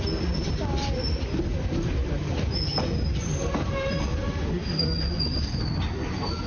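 Passenger train running at speed, heard from inside the coach: a loud, steady rumble of wheels on rails and the rattling carriage, with brief thin high squeals from the wheels now and then.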